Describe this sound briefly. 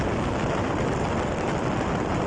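Steady wind noise buffeting the microphone on a bicycle rolling fast down a concrete road, with no engine tone in it.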